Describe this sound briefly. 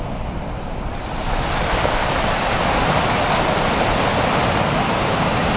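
Pacific Ocean surf breaking on the shore.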